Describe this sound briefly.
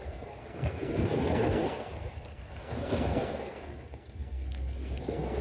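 Small waves washing in and out over a pebble shore.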